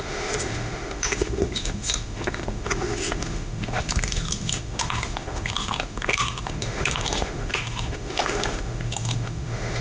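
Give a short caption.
Hubba Bubba bubble gum being chewed: an irregular run of wet smacks and clicks of the mouth working the gum.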